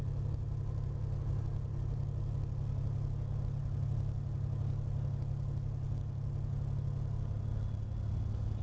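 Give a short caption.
Steady low drone of a vehicle's engine and road noise heard inside the cab while cruising at highway speed.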